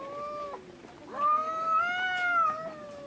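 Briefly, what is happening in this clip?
Two cats yowling at each other in a standoff.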